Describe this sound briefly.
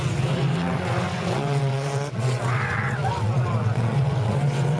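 Several folkrace cars' engines racing flat out, revving and changing gear so that their pitch keeps climbing and dropping, several engines overlapping.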